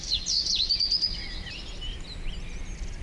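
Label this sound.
songbird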